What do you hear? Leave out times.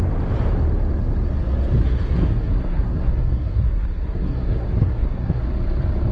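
Car driving along a road: a steady engine and tyre rumble.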